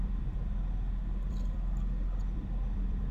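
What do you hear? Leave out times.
Steady low hum with background noise, with no clear single event.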